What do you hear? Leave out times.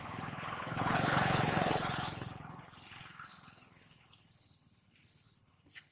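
Many small birds chirping continuously in quick, overlapping calls.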